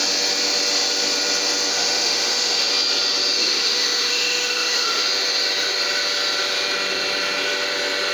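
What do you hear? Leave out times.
A combined grain-grinding and hulling mill running steadily under load, giving out flour: a constant whine and hum with an even hiss.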